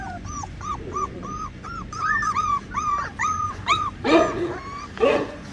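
Pembroke Welsh corgi puppies whining in a quick run of short, high cries, followed by two louder, deeper calls near the end.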